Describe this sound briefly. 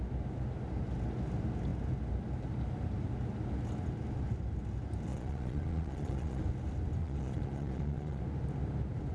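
Mercedes-Benz O-500RSD coach's diesel engine and running gear heard from the upper deck of a Marcopolo Paradiso 1800 DD double-decker under way: a steady low drone mixed with road noise.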